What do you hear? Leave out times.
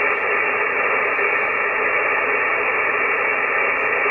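Icom IC-7300 HF transceiver receiving on the 40-metre band in lower sideband: a steady hiss of band noise and static from its speaker, with no clear voice coming through.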